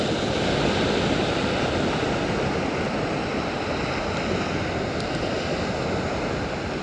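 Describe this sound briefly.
Ocean surf washing onto a sandy beach.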